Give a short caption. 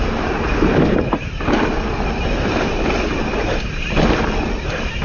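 Specialized Enduro mountain bike descending dirt singletrack: tyres rolling over dirt and roots, the bike rattling and knocking over bumps, with wind rumbling on the helmet-mounted microphone. A high steady buzz comes and goes, typical of the rear hub while coasting.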